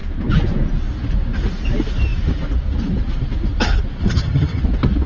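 Ride inside a moving bus: a steady low engine and road rumble with frequent small knocks and rattles. Two sharper rattles stand out, one about three and a half seconds in and another about a second later.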